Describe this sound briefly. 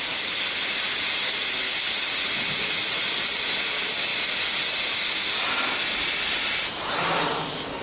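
PADE Sincro five-axis CNC machining centre running, its spindle working a plastic part: a steady high hiss with a faint whine.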